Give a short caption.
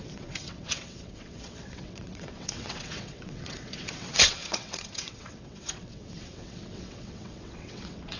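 Paper test booklets rustling and crinkling as pages are turned and handled, in short scattered bursts over a low steady room background.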